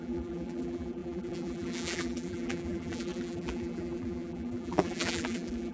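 Fingers digging through a plastic tub of loose rotting-wood and coconut-fibre beetle substrate, giving scattered rustles and crunches, with one sharp click a little over four and a half seconds in. A steady low hum runs underneath.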